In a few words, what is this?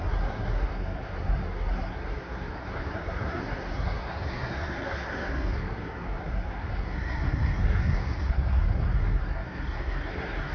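diesel engine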